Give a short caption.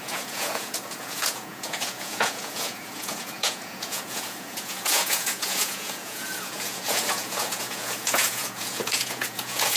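A thick paperback book being torn apart by hand: irregular sharp rips and crackles of paper.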